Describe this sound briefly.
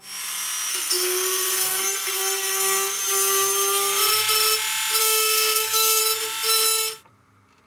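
An electric hand power tool runs in short bursts with a steady whine.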